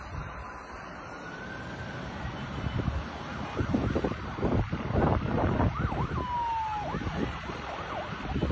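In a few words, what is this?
wind, siren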